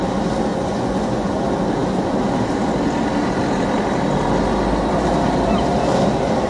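Christ automatic rollover car wash running, a steady muffled mechanical rumble of its motors, brushes and water spray, heard from inside a parked car.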